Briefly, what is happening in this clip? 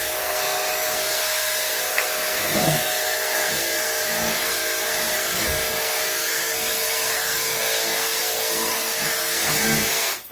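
Corded electric dog-grooming clipper running with a steady buzzing hum while clipping the hair on a Maltese's head.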